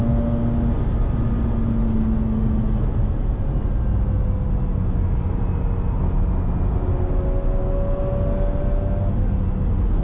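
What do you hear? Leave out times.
A stock Mazda RX-8's twin-rotor Wankel rotary engine, heard from inside the cabin, driven hard with its pitch climbing and dropping again and again through gear changes and corners. Steady road and wind noise runs underneath.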